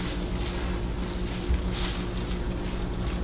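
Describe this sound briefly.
Red silicone spatula stirring thick soap batter in a plastic pitcher: uneven scraping and sloshing in stretches. A steady low hum runs underneath.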